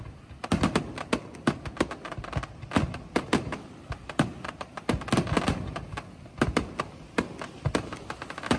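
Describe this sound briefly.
Fireworks display.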